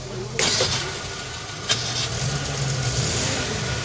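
Vehicle engine idling with a steady low hum. A short burst of noise comes about half a second in, and a sharp click near two seconds.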